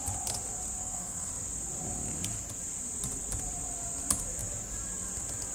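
Computer keyboard being typed on, a few scattered key clicks with the sharpest about four seconds in, over a steady high-pitched whine.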